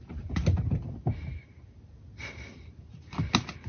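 A cat's paws scrambling and landing on a soft mattress: clusters of soft thumps and scuffs in two bouts, the second as it leaps onto the bed. Short faint high chirps come now and then between them.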